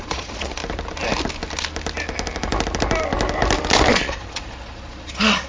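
Rapid plastic clicking and rattling as a tie holding a toy blaster in its packaging is yanked and worked at, the clicks coming thicker and building to a loud burst about three and a half seconds in.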